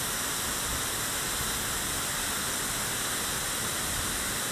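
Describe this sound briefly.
Steady rush of water from a rocky stream and waterfall, with a few faint clicks.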